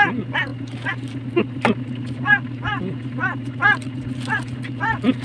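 Repeated short animal calls, two or three a second, some overlapping at different pitches, over a steady low hum.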